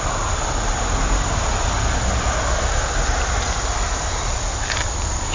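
Steady high-pitched chorus of insects over a low rumble, with a couple of faint clicks about four and a half seconds in.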